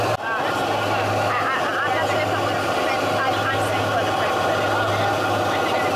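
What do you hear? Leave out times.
Turboprop airliner's engines and propellers at taxi power heard inside the cabin: a steady drone over a low propeller hum that throbs regularly in level.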